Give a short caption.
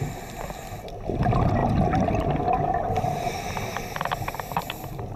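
Scuba diver breathing through a regulator underwater: a short hissing inhale.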